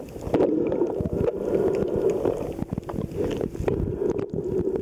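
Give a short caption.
Underwater water noise heard through the camera.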